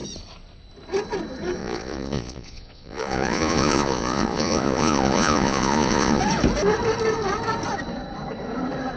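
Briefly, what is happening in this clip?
Electric motor and gear drivetrain of a 1/10-scale RC crawler whining, its pitch rising and falling with the throttle.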